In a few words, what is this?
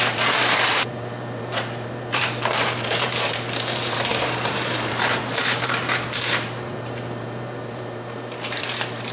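masking paper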